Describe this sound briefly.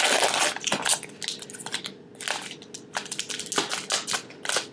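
The foil wrapper of a 2012 Upper Deck SP Authentic football card pack being torn open and crinkled in the hands.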